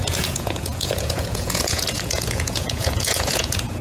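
Small clear plastic bag crinkling as it is handled in the fingers, in scattered crackles with a denser bunch about three seconds in.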